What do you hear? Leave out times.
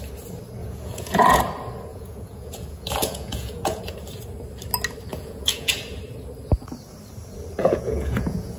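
Manual pull-string vegetable chopper, a red plastic bowl with spinning blades, chopping onion and capsicum.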